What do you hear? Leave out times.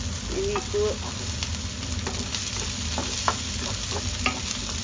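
Sliced onions sizzling in hot oil in a frying pan, stirred with a wooden spoon that clicks and scrapes against the pan now and then. The sizzle is steady, with a few sharper knocks of the spoon on the pan.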